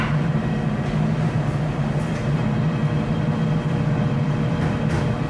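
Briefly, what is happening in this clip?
Steady low hum of ventilation in a teppanyaki restaurant.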